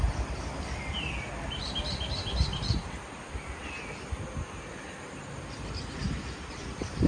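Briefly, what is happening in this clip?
Morning outdoor ambience.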